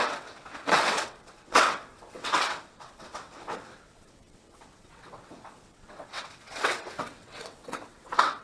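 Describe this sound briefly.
Footsteps crunching over debris: about ten short crunches in two runs, with a pause between them.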